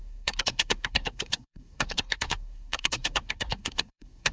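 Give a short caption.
Computer keyboard typing.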